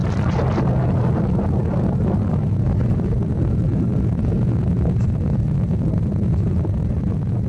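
Beechcraft C-12 Huron's twin PT6A turboprop engines at takeoff power as the aircraft rolls down the runway and lifts off, a steady, low-heavy engine and propeller sound.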